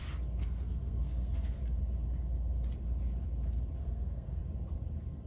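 Steady low background rumble, with a few faint ticks.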